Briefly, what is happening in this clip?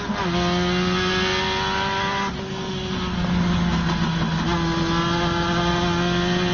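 Race car engine heard from inside the cockpit, running hard at high revs around the circuit.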